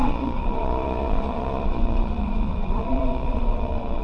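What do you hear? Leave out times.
Honda S2000's four-cylinder engine heard from inside the cabin under hard track driving, rising in pitch as it revs out and dropping sharply at each gear change or braking point, over steady road and wind noise.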